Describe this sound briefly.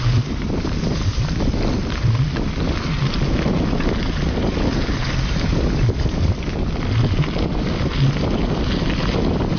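Wind buffeting the camera's microphone while a mountain bike rides along a dirt trail, with the low, uneven rumble of the tyres and frame over the bumpy ground.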